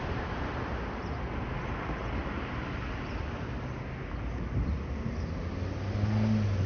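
City road traffic: a steady wash of passing cars. Near the end a low engine hum from a nearby vehicle comes in and grows louder.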